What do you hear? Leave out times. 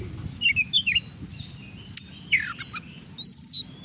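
Oriental magpie-robin singing: a long run of short whistled phrases and quick chattering notes with sweeping pitch, broken by brief pauses.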